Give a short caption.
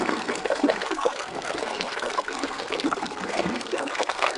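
Gentle lake waves lapping: a steady wash of many small splashes and trickles, even throughout with no single big wave.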